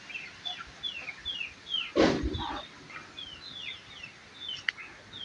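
Aseel chicks peeping: a steady run of short, high chirps, each sliding downward in pitch, several a second. A brief louder, lower sound comes about two and a half seconds in, and a sharp click near the end.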